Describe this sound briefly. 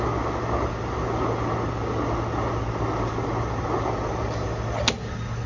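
Gasoline rushing from a pump nozzle into a Dodge Charger's fuel tank over a steady low hum.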